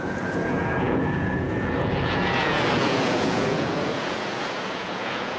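Blue Angels F/A-18 Hornet jets passing close overhead: a high engine whine climbs slightly over the roar, then drops in pitch as the jets go by about two and a half seconds in, when the roar is loudest, settling into a steady, slightly quieter rumble.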